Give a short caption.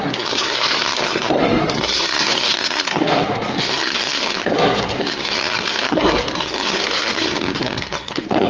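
Aerial fireworks going off continuously.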